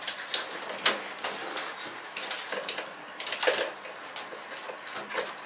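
Irregular small clicks and rustles of hands handling a power-supply cable and wire ends, the loudest about a second in and near the middle.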